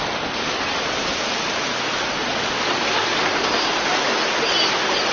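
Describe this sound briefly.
Rushing, breaking water of waves and boat wakes in a rough inlet, a steady noisy wash with no clear engine note.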